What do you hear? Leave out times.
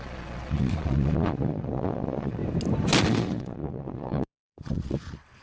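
Wind rumbling on the microphone.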